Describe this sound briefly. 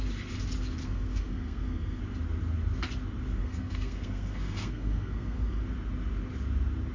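A steady low rumble and hum fills the room, with a few faint rustles and clicks of clothing being handled as a jacket's pockets are searched.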